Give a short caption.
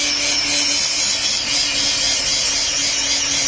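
Steady high hiss of a hot leaf-spring steel kukri blade sizzling as it is quenched in a tube of liquid. It holds at an even level throughout.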